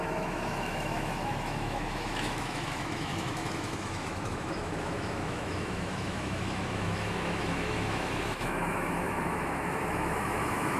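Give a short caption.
Indian Railways passenger coaches rolling past, a steady rumble of wheels on the rails.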